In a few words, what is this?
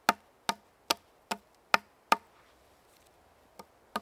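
wood chopping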